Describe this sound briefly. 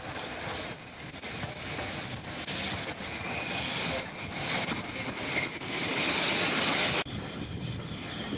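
Steam locomotive and its passenger train running, a loud continuous rush of exhaust and running noise.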